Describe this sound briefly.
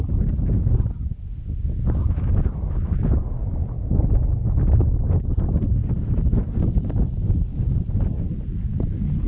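Strong wind buffeting a GoPro microphone during a bike ride, a heavy low rumble that swells and drops with the gusts.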